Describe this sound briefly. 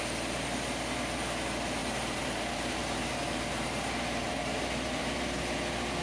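Large vertical band sawmill running: a steady mechanical drone with a few held hum tones, while timber on the carriage is pushed through the blade.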